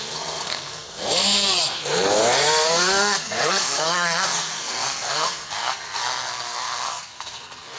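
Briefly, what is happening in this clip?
KTM two-stroke dirt bikes revving hard, the engine pitch climbing and dropping again and again as the riders open and close the throttle.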